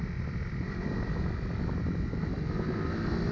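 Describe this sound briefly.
1977 Honda CB125 twin's four-stroke parallel-twin engine running under way, its pitch rising several times as it pulls through the revs, with wind rushing over the microphone.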